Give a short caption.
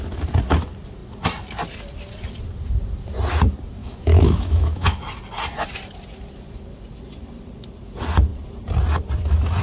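Kitchen knife slicing through whole eggplants on a wooden cutting board: scraping cuts through the skin and flesh, with irregular knocks as the blade and the eggplant hit the board.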